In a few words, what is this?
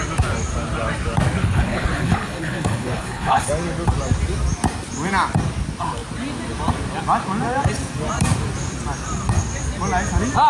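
volleyball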